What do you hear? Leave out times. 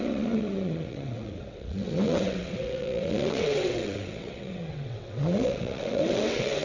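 BMW engine free-revving through a Remus exhaust with X-pipe, inside a concrete parking garage. It gives a series of throttle blips, each rising and falling in pitch.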